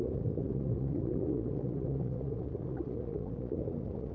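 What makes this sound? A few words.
pond water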